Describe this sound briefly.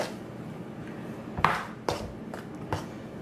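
Large metal spoon clinking against a stainless steel mixing bowl while stirring mashed potatoes.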